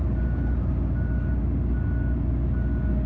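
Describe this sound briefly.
Diesel engine of a heavy mud-hole recovery machine running as it backs up.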